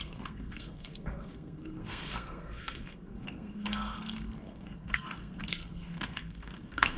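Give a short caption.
Close-miked eating sounds: a man chewing and smacking mouthfuls of rice and chicken, with many sharp clicks and crunches.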